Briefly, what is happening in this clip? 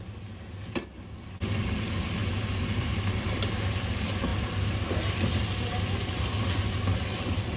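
Chicken tikka sauce sizzling in a steel pot while it is stirred with a metal ladle, with scattered clinks of the ladle against the pot. The sound jumps abruptly in level several times between takes.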